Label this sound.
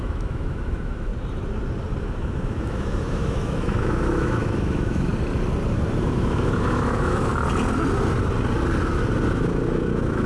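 road traffic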